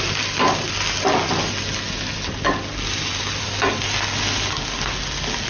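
Grated garlic and green chillies sizzling in hot oil in a nonstick frying pan, with a spatula scraping and knocking against the pan about four times as they are stirred.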